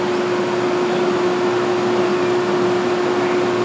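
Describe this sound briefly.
A steady machine hum holding one constant pitch, with a few sharp knocks.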